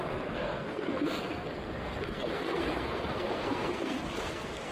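Fast, high river current rushing steadily.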